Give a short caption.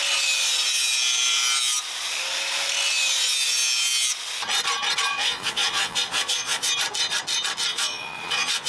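Electric angle grinder grinding a steel sword blade, a loud hiss with its pitch wavering as the disc bites, broken off and restarted several times.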